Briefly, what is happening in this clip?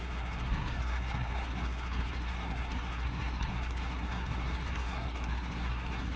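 Woodland Mills HM126 band sawmill's gas engine idling.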